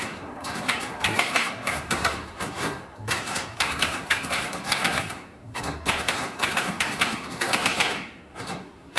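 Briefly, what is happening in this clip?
Smith-Corona Super G portable typewriter being typed on: rapid clacking key strikes in bursts, with short pauses between.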